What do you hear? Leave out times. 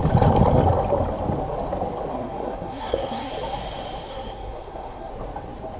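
Scuba diver breathing through a regulator underwater.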